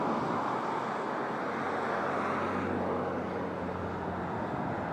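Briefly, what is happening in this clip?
Steady outdoor background noise: an even hiss.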